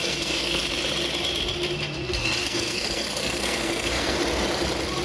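Old black sewing machine running steadily, its needle stitching through fabric with a continuous mechanical whir.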